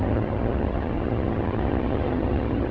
Recorded in the late evening on the west facing slope of preserve hill between Blanca and JLK apartment buildings. I [placed the Zoom H1 on the ground on a tripod about 4 inches from the grass. The mic was angeled slightly south-west towards the sports fields below. No dead cat used.